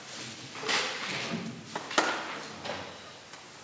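Paper rustling as the pages of a printed piano score are handled and turned, in a few short swishes, with one sharp tap a little after two seconds in.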